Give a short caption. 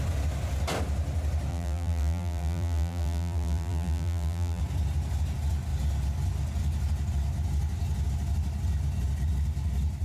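A 1970 Ford Mustang Boss 302 tribute's 302 V8 idling steadily with a deep low rumble.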